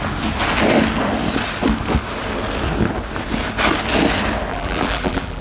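A soap-soaked sponge squeezed and kneaded by gloved hands in a basin of suds: irregular wet squelches and sloshes as foam and water are pressed out.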